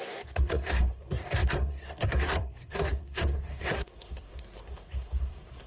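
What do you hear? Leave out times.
Electric hand mixer whirring steadily as it whips cream.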